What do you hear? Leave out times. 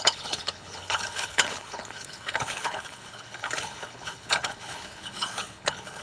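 Valley Oak wheel hoe with a tined cultivator attachment worked back and forth through garden soil: irregular clicks and rattles from the metal frame and tines as they drag through the dirt.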